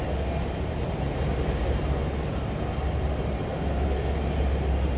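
Steady low rumble with a faint hiss: airport apron ambience around a parked airliner.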